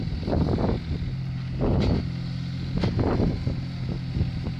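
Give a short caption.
Small ride-on machine's engine running steadily under load as it pushes a large sawn log along a track.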